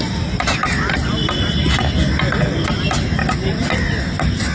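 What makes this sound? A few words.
hockey stick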